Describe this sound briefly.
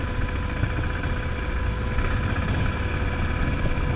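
Single-cylinder 650 cc dual-sport motorcycle running steadily as it is ridden along a dirt track, heard from a camera on the bike.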